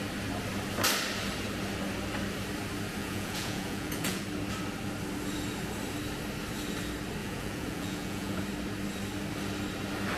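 Steady, loud hum of factory machinery, a low drone with a few steady tones, with a few short knocks and scrapes of knives working pork ribs on a plastic cutting table.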